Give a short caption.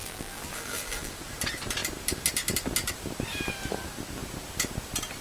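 Pellet fire crackling in a gasifying stove.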